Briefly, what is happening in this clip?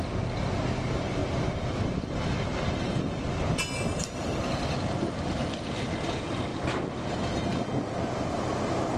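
TGM6D diesel-hydraulic shunting locomotive with flat wagons rolling slowly past close by: the diesel engine drones steadily under the rumble and clatter of wheels on the rails.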